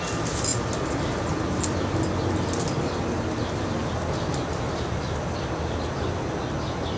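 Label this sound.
ambient noise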